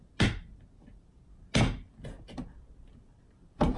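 Pull-ring lid of a steel food can being levered up and peeled back by hand: three short, sharp sounds spread over a few seconds, the last near the end.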